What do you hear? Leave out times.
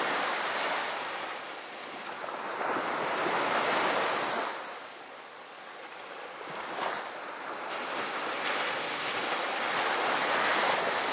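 Ocean waves.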